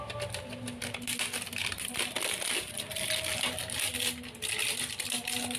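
Handling noise of a power amplifier kit circuit board being moved and fitted inside a metal amplifier chassis: a quick, irregular run of light clicks, taps and rustling.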